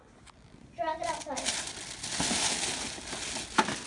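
Thin plastic shopping bag full of items crinkling and rustling as a hand grabs and handles it, with one sharp click near the end.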